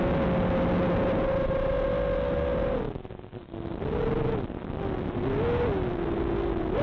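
FPV quadcopter's brushless motors and propellers whining steadily with rushing air. About halfway through the throttle is cut, so the whine drops in pitch and fades as the quad dives, with two short throttle blips, then it jumps back up in pitch as power comes back on near the end.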